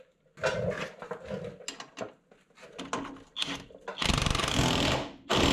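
Socket and extension clinking on a bolt, then a cordless power tool runs in a long burst about four seconds in and a shorter one near the end. It is running down the pinch bolt that clamps the upper ball joint stud in a 2003 Chevrolet Trailblazer's upper control arm.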